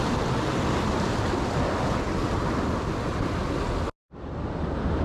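Ocean surf breaking and washing over the boulders of a rock jetty, a steady rushing wash. The sound cuts out completely for an instant a little after three and a half seconds in, then carries on.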